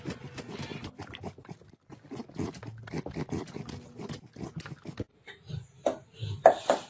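A black puppy chewing crunchy food, a dense run of quick crisp crunches. After a cut, a small puppy gives a few short high yaps near the end.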